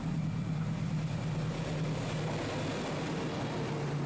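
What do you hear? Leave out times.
Passing KAI diesel locomotive and passenger train: the engine drones loudly along with wheel-on-rail noise.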